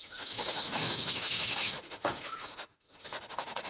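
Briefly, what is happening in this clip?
Carrots being grated on a metal hand grater: runs of quick rasping scrapes, stroke after stroke, broken by short pauses.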